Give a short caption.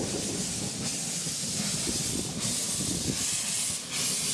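Small industrial steam tank locomotives moving slowly with the cylinder drain cocks open: a loud, continuous hiss of escaping steam with uneven chuffs and knocks from the engines working.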